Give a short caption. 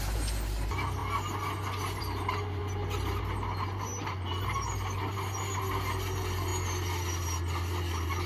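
Small crawler bulldozer's diesel engine running steadily under load as it pushes rock and gravel fill, with the clatter and squeal of its steel tracks.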